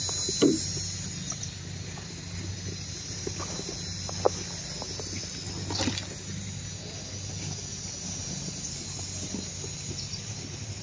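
A high-pitched insect chorus of trilling crickets, with a faint low hum underneath and a few faint clicks and taps.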